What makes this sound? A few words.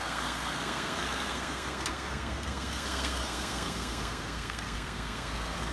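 truck engine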